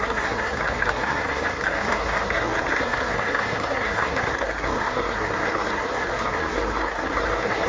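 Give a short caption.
Truck engine idling, a steady low running sound.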